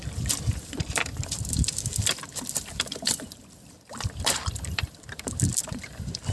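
Irregular clicks and knocks of a cast net being handled on a wooden boat deck, over a low rumble, with a brief lull about three and a half seconds in.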